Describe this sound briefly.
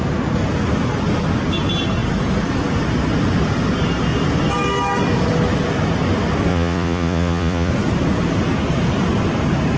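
Steady, loud engine and traffic noise with several short vehicle-horn toots.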